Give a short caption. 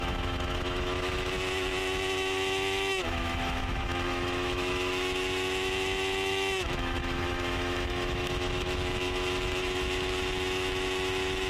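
A 250 cc production race motorcycle engine at high revs, heard from an onboard camera.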